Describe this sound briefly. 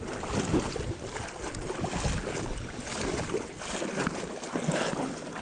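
Water swishing and splashing around waders as someone wades through a shallow river, surging with each stride, with wind on the microphone.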